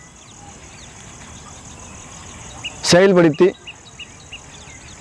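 A steady high-pitched insect chorus, with scattered faint bird chirps. A man's voice says one short word a little past halfway.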